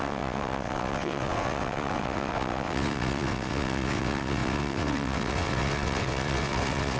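Diesel locomotive engine running steadily: a low rumble with a steady hum, and one sharp click about a second in.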